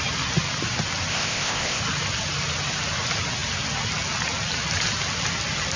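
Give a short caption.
Light rain falling steadily on the forest canopy, with a few sharper taps.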